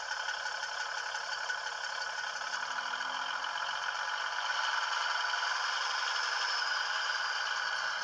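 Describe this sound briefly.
Bachmann OO gauge Class 150 model's DCC sound decoder playing the diesel unit's engine as the model pulls away and runs, heard through the model's small on-board speaker.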